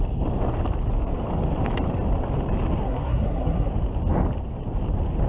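Wind rushing over the camera microphone and the knobby tyres of a Canyon Spectral full-suspension mountain bike rolling fast over a dirt trail, with a few faint clicks and rattles from the bike.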